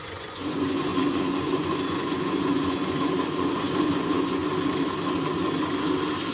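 Myford lathe running steadily, turning a cast-iron cylinder cover; the noise of the tool cutting comes in about half a second in and drops away shortly before the end.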